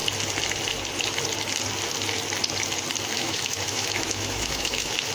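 Chopped green beans, onions and green chillies frying in oil in a kadai: a steady sizzle with an occasional faint crackle.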